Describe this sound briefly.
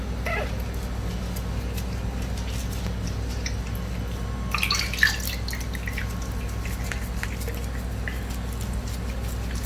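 Soft bath-water sounds as a newborn monkey is washed in a small tub: light drips and small splashes.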